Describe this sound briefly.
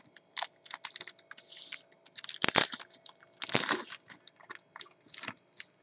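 A foil trading-card pack wrapper being torn open and crinkled by hand.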